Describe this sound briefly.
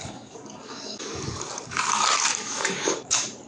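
Crunching bite into crispy chicharon bulaklak (deep-fried pork mesentery) and chewing. A few light clicks come first.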